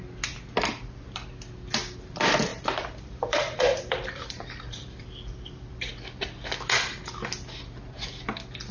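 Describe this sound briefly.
Close-miked chewing and mouth sounds, with scattered small clicks and a few sharper crackles.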